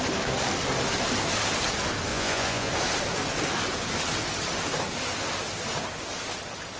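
A steady rushing noise with no tone in it, growing gradually quieter and dying away at the end.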